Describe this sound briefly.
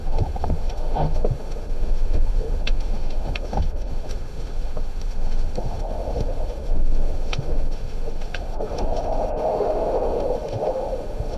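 Underwater sound picked up by a camera in its housing while swimming: a muffled rush of water that swells and fades, with a low rumble and scattered sharp clicks.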